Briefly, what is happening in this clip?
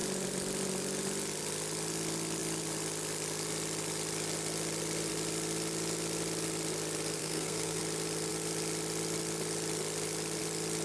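Scratch-built three-cylinder two-stroke radial engine with rotating cylinders running steadily.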